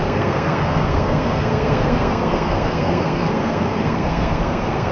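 Steady outdoor background rush, with a few faint, short, high chirps.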